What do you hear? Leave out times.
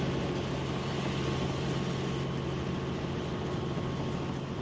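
Helicopter in flight heard from inside the cabin.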